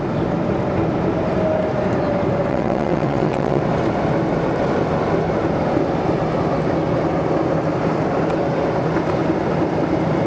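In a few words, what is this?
diesel locomotive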